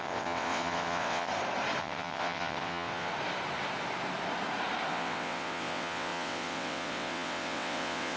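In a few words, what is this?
jet airliner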